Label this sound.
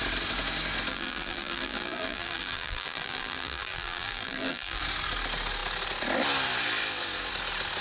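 dirt bike engine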